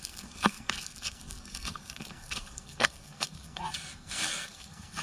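Stick stirring thick silicone mixed with green paint in a plastic tub: faint, irregular sticky clicks and scrapes.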